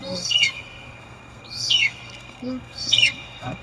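A bird calling three times, a little over a second apart, each a quick sharp high note sweeping downward.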